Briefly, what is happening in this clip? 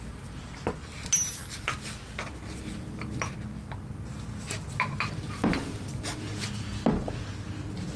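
Workshop handling noises.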